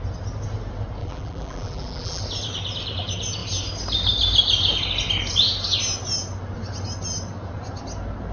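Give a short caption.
Wild birds chirping and calling over a low, steady background rumble.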